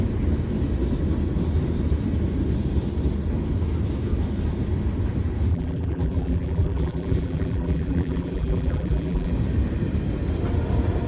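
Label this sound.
freight train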